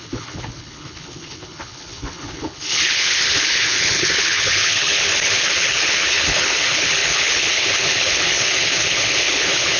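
Electric waffle maker cooking steak and onions: faint crackling and small pops from the open plates, then about three seconds in the lid comes down and a loud, steady sizzling hiss of steam starts as the food sears between the hot plates.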